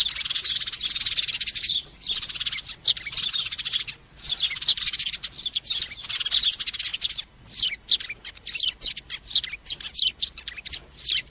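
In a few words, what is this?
house sparrow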